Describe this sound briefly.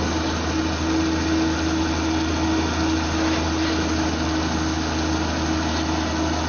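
Metal lathe switched on and running, its spindle spinning a four-jaw chuck held in the three-jaw chuck, with a steady motor hum and a high whine.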